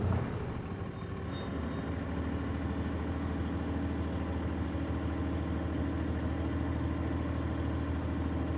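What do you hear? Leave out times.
A 1999 NovaBus RTS transit bus's Cummins ISC straight-six diesel heard from on board, running with rattles and clunks through the body.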